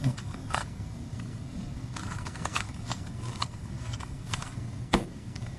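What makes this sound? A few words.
Rubik's cube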